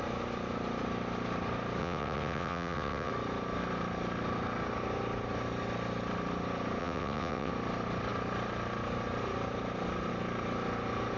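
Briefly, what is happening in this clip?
ATV engine running at a steady cruising speed, holding an even pitch.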